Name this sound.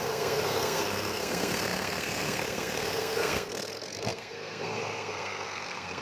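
chop saw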